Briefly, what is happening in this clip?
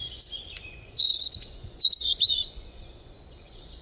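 Birdsong.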